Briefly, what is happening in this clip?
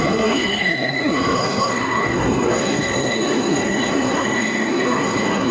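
New York City Subway R62A train pulling out and rolling past, with a steady loud rumble and a few sharp clicks.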